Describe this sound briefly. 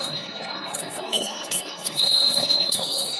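Basketball sneakers squeaking on a gym floor.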